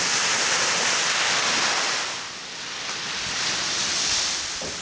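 Small waves breaking and washing up a sandy beach, in two swells: a louder one in the first two seconds and a smaller one about four seconds in.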